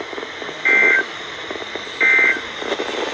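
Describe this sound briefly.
Weather alert radio beeping its alert for a received tornado warning.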